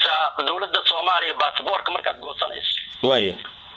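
Speech only: a man talking, his voice thin and cut off in the highs like a telephone line.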